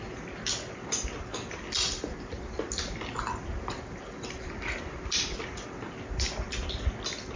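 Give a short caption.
Two people eating tteokbokki: soft wet chewing and mouth sounds with scattered small clicks of chopsticks against bowls and the pan, a couple of them a little louder.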